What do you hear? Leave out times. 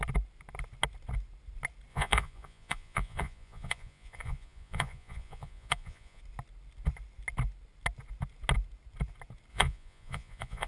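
Footsteps of a person walking, heard from a head-mounted camera as a steady run of low thumps and sharp clicks.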